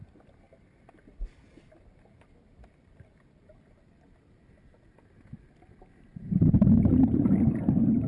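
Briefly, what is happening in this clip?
Scuba diver's exhaled bubbles from the regulator, heard underwater.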